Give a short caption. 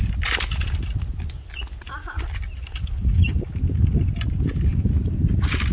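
A long cane pole clicking and knocking against the branches of a guamúchil tree as pods are cut down. A low rumble runs under most of it.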